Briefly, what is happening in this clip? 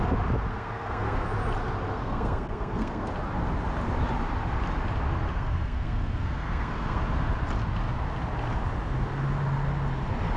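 Steady road traffic noise, with a continuous low rumble and a wash of passing cars.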